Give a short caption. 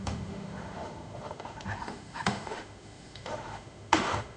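Stainless-steel hand masher pounding boiled potatoes and peas in an aluminium pressure cooker: wet squelches and irregular knocks of metal on the pot, with a couple of sharper clacks.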